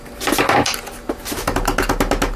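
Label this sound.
hand saw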